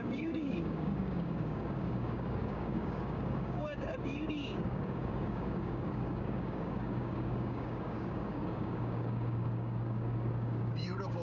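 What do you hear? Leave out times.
2011 Chevrolet Camaro with an aftermarket loudmouth exhaust, heard from inside the cabin while cruising: a steady engine and exhaust drone over road noise.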